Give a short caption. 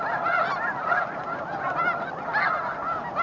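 A large flock of snow geese calling, a dense continuous din of overlapping honks.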